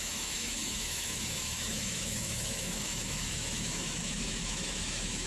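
A steady hiss over the low hum of a running cable sheathing line. The hiss starts abruptly and cuts off just as abruptly about six seconds later.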